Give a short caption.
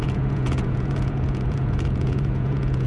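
Car driving at highway speed: a steady, loud low drone of engine and road noise, with slowly drifting engine tones and a few light clicks.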